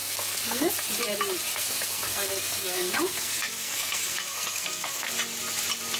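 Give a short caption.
Pieces of chicken breast and garlic frying in olive oil in a pan, sizzling steadily, with a utensil clicking and scraping against the pan as they are stirred.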